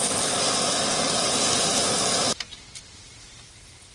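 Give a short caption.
Bacon sizzling on a steel saw blade over the hiss of a propane torch flame.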